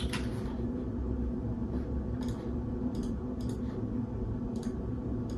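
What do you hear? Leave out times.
Typing on a computer keyboard.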